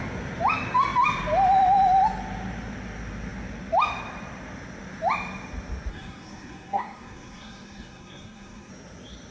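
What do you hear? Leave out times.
Birds calling: short, sharp rising whistled notes, some single and some in quick runs of three or four, over a steady high insect drone.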